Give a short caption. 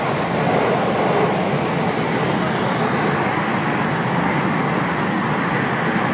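Steady running noise inside the cabin of a JR West 521 series electric train, heard from the seats.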